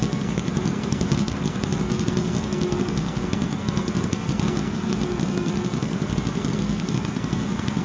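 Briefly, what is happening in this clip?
Heavy equipment's diesel engine running steadily.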